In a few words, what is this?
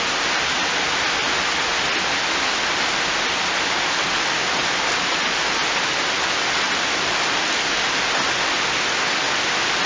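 rain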